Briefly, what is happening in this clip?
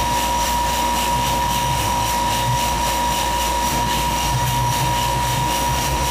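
Kaleido M10 Sniper Pro electric drum coffee roaster running: beans tumbling and rasping in the rotating drum over the hum of the fan.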